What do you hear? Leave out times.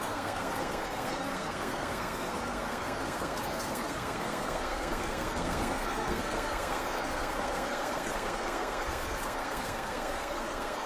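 Fast, steady rain falling on wet pavement: an even splashing hiss of many drops.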